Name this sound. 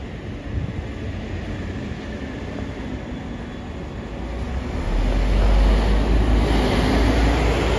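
bus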